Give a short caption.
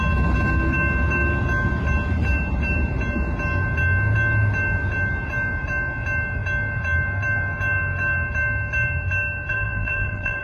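Grade-crossing bell ringing steadily while an Amtrak Capitol Corridor train approaches at about 70 to 80 mph, its cab car horn sounding a series of blasts that grow louder. The last blast drops in pitch as the cab car passes, with the rush of the passing bi-level cars.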